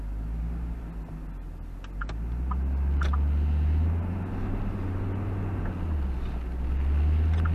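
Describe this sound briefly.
Car driving on a snowy road: a steady low engine and road drone that shifts up and down in pitch as the speed changes, over a constant tyre hiss, with a few faint ticks.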